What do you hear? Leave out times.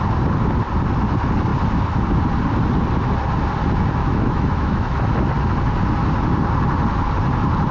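Wind rushing over the microphone and tyre noise from a Kaabo Wolf King GT electric scooter ridden at speed, with a steady whine running under it.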